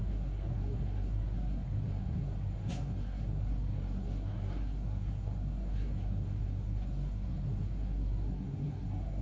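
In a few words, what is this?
machinery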